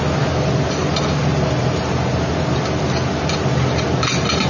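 Metal tools clinking: a chain wrench and adjustable wrench being worked on the air-oil separator cartridge of a screw air compressor, with a few faint clicks and a quick rattle of clinks about four seconds in. A steady low machine hum sits underneath.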